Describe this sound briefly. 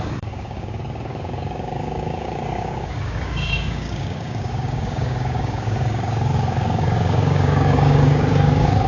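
Street traffic, with motorcycle engines running and passing close by.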